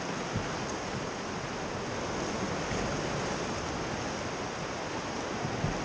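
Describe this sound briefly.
Rogue River whitewater rushing and churning around a raft, a steady hiss of fast, turbulent water.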